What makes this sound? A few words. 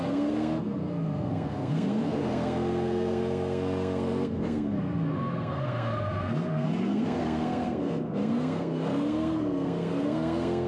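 car engine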